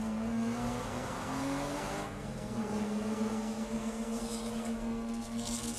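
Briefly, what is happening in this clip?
Porsche race car's engine heard from inside the cockpit, running hard under throttle.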